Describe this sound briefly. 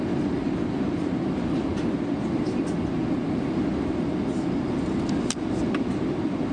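Cabin noise of an Airbus A350-941 taxiing: the steady rumble of its Rolls-Royce Trent XWB-84 engines at taxi power and the aircraft rolling on the taxiway.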